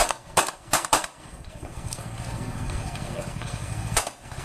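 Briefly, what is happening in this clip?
Pistol shots in rapid pairs and strings, fired in competition, with short breaks between groups. Some hits leave a brief metallic ring from steel targets.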